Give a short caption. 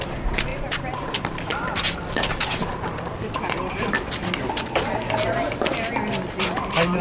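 Pickleball paddles striking a hard plastic ball in a doubles rally.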